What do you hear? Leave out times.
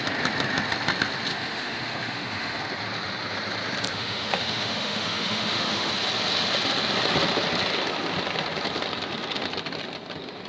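Electric model train with Christmas wagons rolling around the layout, its wheels running on the rails as a steady rushing rattle.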